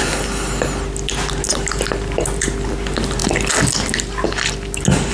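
Close-miked wet mouth sounds of a finger being licked and sucked clean of coconut yoghurt: scattered lip smacks and clicks, with a louder cluster about three and a half seconds in and a sharp smack shortly before the end.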